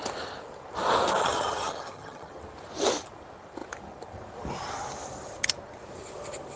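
A man breathing close to a clip-on microphone: a long exhale about a second in, then a short, sharp sniff about halfway through. Two quick clicks follow about five and a half seconds in.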